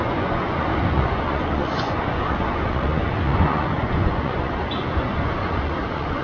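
Steady rumble of distant city road traffic, with no single vehicle standing out.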